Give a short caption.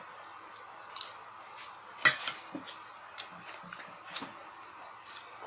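A few sharp clicks and light knocks at irregular times.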